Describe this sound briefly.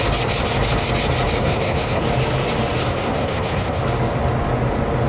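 Hand-sanding an engraved brass plate with a sanding sponge.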